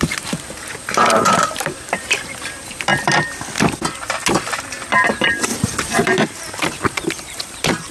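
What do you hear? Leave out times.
Cleavers chopping raw chicken on a wooden chopping board: irregular sharp knocks, coming in quick runs at times.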